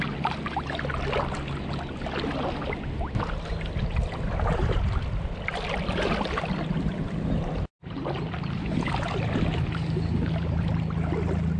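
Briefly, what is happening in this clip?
Shallow salt water splashing and lapping around a wading angler, with small irregular splashes over a steady low hum.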